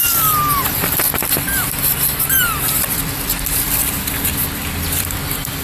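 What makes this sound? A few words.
kitten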